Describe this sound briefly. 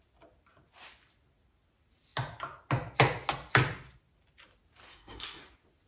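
Clusters of quick, sharp knocks from a soft-faced mallet tapping metal parts of a Bridgeport milling machine to loosen them during disassembly.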